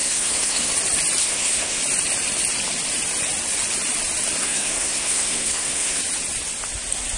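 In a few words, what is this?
waterfall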